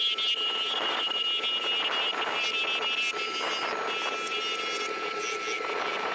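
Laguna Revo 18|36 wood lathe running with a steady whining tone, while a turning tool cuts the spinning green oak blank and adds a rough scraping hiss.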